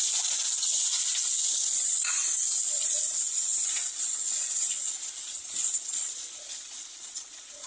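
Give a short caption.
Sliced sausages sizzling in hot oil in a non-stick frying pan.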